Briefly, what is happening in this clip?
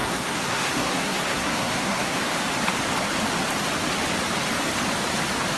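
Steady, even rush of falling water from a waterfall.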